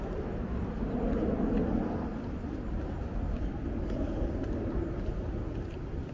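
Road traffic on a city street: a steady low rumble, with a vehicle passing close that swells and fades between about one and two and a half seconds in.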